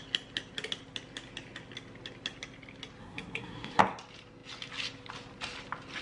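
Olive oil sprayer bottle with a metal pump top clicking rapidly, about four times a second, as oil is spritzed over a sheet pan of vegetables. One sharp knock comes near the middle, and then vegetables rustle and clack on the parchment-lined pan as they are spread by hand.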